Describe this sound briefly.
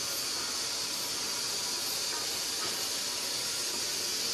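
Queensland Railways BB18¼ class steam locomotive 1089 arriving at a station platform, with a steady high hiss of steam as it passes. Its tender and train of carriages follow, rolling past on the rails with a continuous rumble.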